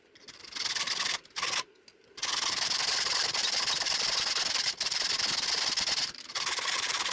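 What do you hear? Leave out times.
Hacksaw cutting steel rebar clamped in a bench vise.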